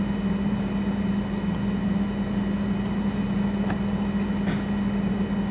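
Steady low hum with a faint hiss of background room noise, with two faint clicks about three and a half and four and a half seconds in.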